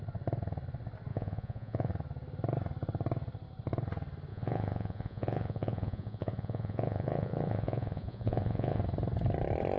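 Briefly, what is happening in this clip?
Motorcycle engine running while riding.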